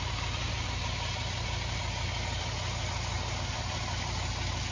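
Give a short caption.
1970 Mercedes-Benz 280SL's 2.8-litre straight-six with mechanical fuel injection idling steadily while warming up after a cold start, heard up close over the open engine bay.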